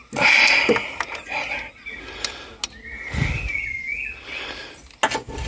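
Hand-tool work on the timing belt tensioner of a 1.8 K-series engine: scattered metallic clicks and knocks with short scraping bursts, and a brief high squeak or chirp about three seconds in.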